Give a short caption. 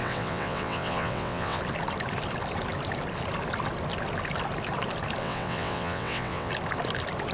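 A close-up river: water flowing steadily over rocks, with a continuous babbling rush dotted with many small splashes and droplet plinks.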